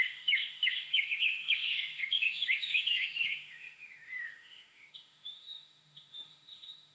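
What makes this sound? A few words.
songbird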